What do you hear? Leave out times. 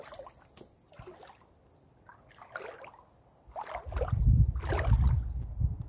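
Lake water lapping and sloshing against rocks and grass at the shoreline, close to the microphone, in a few irregular splashes.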